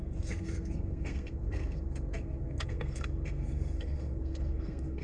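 Mouth sounds of eating a waffle cone with ice cream: a scatter of small crisp clicks and smacks from chewing, over a steady low hum inside a car.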